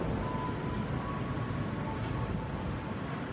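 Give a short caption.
Commuter electric train at a level crossing.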